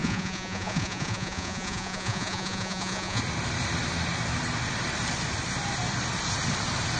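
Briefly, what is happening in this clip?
Rain and car tyres on a wet city street as traffic passes, a steady hiss.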